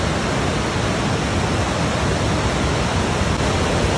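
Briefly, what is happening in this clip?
Waterfall on the Willow River rushing.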